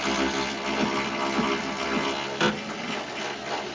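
Cordless power tool motor running steadily as a bolt is run out, with one sharp click about two and a half seconds in.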